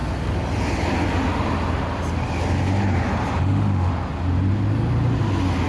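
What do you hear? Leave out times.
Sports car engines pulling away and passing in street traffic.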